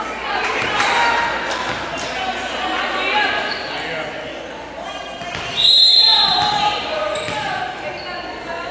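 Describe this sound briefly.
Voices of players and spectators echoing in a gymnasium.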